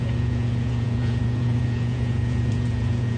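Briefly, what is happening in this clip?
Steady low mechanical hum of a running machine, even in pitch and level throughout.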